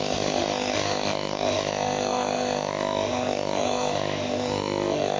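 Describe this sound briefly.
Modified Yasuka 500 racing-boat engine running hard at a steady pitch, growing louder as the boat comes nearer.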